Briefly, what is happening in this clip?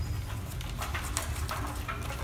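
Small clicks and scrapes of hands handling an electrical wire and working it through a motorcycle's rear fender and tail-light mount, over a low steady hum.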